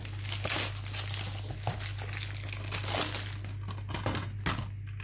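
Cellophane shrink-wrap being torn and peeled off a DVD case, crinkling irregularly with several sharp crackles.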